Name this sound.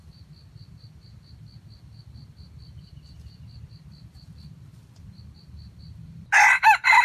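rooster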